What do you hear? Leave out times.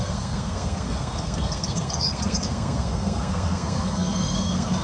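Steady low outdoor rumble with small birds chirping and twittering in short high bursts several times.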